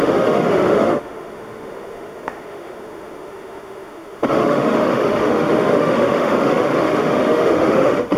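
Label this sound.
balloon burner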